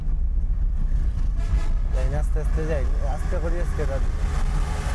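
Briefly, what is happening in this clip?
Steady low rumble of a car's engine and road noise heard inside the cabin while driving.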